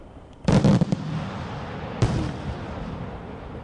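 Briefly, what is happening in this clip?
Aerial firework shells bursting overhead.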